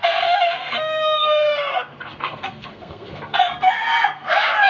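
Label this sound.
rooster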